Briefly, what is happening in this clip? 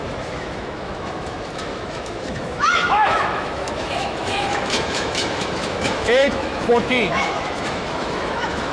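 Badminton rallies.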